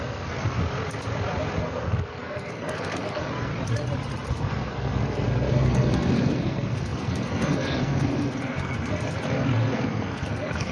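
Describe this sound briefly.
Motor vehicle engine noise mixed with people's voices, continuous and fairly loud.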